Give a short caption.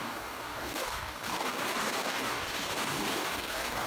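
Small sea waves lapping and washing over rocks and pebbles at the water's edge.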